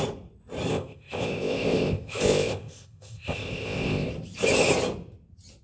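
GMade R1 RC rock crawler's electric motor and geared drivetrain whirring in a string of short bursts, each under a second, as the throttle is blipped on and off.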